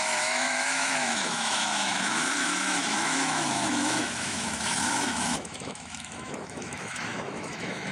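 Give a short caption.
Mud-bog truck engines run at high revs through a mud pit in two long loud runs, the pitch rising and falling as the throttle works. Quieter engine running comes before and between them.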